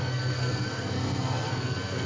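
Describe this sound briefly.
Belt grinder running steadily, its abrasive belt grinding a forged steel hammer head.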